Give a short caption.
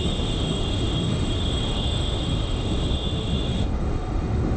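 Motorcycle riding at speed: engine running under wind rush buffeting the handlebar-mounted microphone.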